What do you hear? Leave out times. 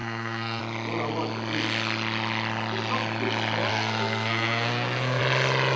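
Percival EP.9's geared Lycoming six-cylinder piston engine and propeller droning steadily in a low fly-past.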